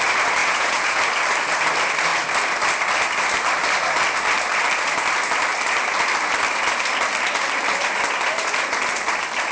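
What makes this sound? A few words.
applause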